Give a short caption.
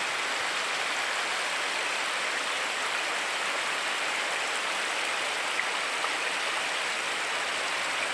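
Steady rush of a waterfall and glacial meltwater stream.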